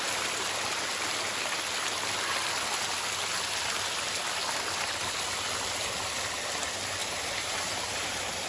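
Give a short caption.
Water of a small waterfall pouring and splashing over rocks, a steady rushing close to the falling water.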